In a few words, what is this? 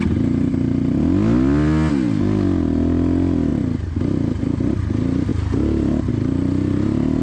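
motorcycle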